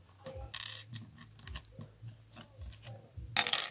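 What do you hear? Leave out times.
Small plastic LEGO pieces being handled and pressed together: scattered sharp clicks.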